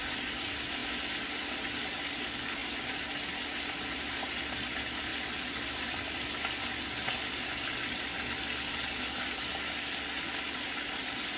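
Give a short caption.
Chicken breast pieces frying in oil in a non-stick pan, a steady sizzle.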